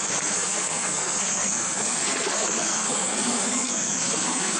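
Steady high-pitched drone of a forest insect chorus, swelling and fading every couple of seconds over a hiss, with a few faint clicks.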